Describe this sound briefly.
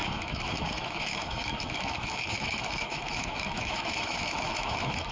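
Dog sled running over a packed snow trail: runners scraping and hissing on the snow, the frame knocking and rattling over bumps, with wind on the microphone.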